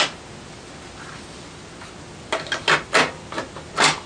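Mechanical clicks of a SANYO M9994 boombox's cassette deck. A top key is pressed with two sharp clicks at the start. About two and a half seconds in, a run of plastic clicks and knocks follows as a cassette is handled in the front door, and the door is snapped shut near the end.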